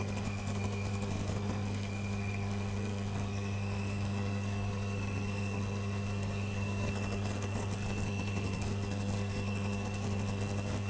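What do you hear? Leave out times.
Single-engine light aircraft's piston engine and propeller running steadily at low taxi power, a constant low drone heard from inside the cockpit.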